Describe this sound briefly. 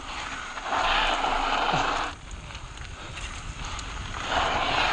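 Mountain bike rolling down a dirt trail: tyres crunching over loose, gritty ground in several stretches, over a steady wind rumble on the helmet camera's microphone.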